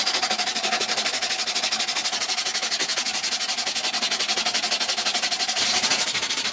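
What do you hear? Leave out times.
A strip of sandpaper pulled back and forth around a wooden knife handle clamped in a vise: a steady rasping sanding sound of abrasive on wood, broken by several brief pauses.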